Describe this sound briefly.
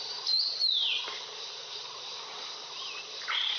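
Philippine trogon calls: scattered short whistled notes and falling calls over a steady high insect hiss.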